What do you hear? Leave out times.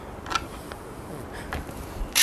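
Hot-glue crafting at a table: scattered light clicks and taps as a glue gun is used and plastic kundan stones are handled and pressed onto a transparent fibre sheet.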